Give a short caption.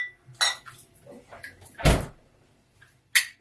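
Kitchen handling sounds: a few separate knocks and clinks of things being set down and moved on a counter.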